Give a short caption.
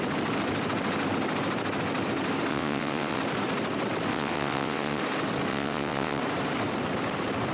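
Helicopter engine and rotor noise, steady and loud.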